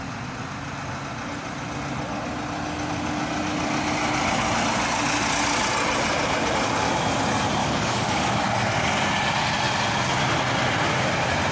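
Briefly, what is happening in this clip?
Trucks and other road vehicles driving past one after another, including an ex-military truck, their engine and tyre noise swelling as each one passes.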